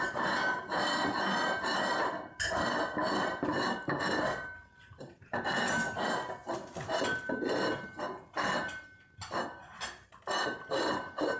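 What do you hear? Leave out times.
A Labradoodle licking a ceramic plate clean and shoving it across floor tiles: the plate scrapes and clatters on the tiles with a faint ring, mixed with the dog's licking. It comes in spells of longer scraping and quick runs of short knocks, with brief pauses between.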